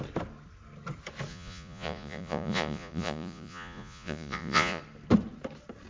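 Rubber air intake hose and plastic ducting being worked loose by hand in a car's engine bay: irregular clicks, knocks and rustling, the loudest knock about five seconds in.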